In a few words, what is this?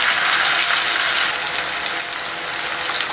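frying food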